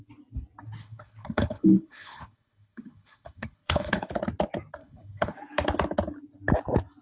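Typing on a computer keyboard: quick runs of key clicks in irregular bursts, busiest from about halfway through.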